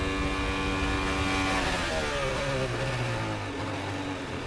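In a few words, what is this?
race car engine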